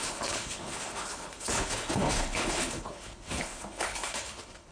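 Cardboard shipping box being pulled open by hand: the flaps scrape and the cardboard rustles in irregular bursts, loudest about two seconds in.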